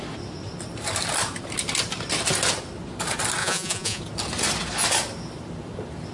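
Aluminium foil crinkling in a series of rustly bursts over about four seconds as it is pulled off the tops of glass pudding cups.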